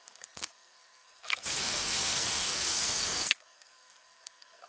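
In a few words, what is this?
hair dryer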